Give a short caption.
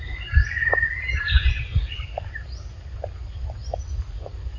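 A young macaque picking through cabbage leaves and peanuts on a stone close to the microphone.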